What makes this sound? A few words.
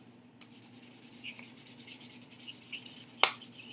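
marker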